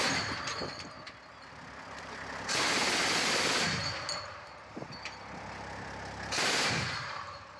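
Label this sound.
machine gun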